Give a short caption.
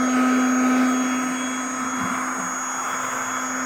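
Electric air pump running steadily with a motor hum, blowing up a ring of an inflatable swimming pool.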